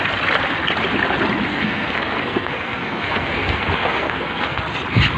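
Steady wash of sea water against the rocks of a breakwater, heard as an even rushing noise, with a couple of short low thumps near the end.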